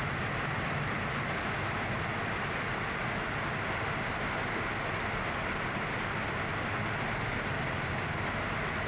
Luang Prabag, Sisavong Road, rain
Rain at the Ancient Hotel.